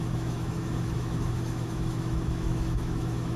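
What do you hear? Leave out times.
Steady low hum of a running motor.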